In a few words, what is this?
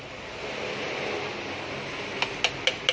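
hammer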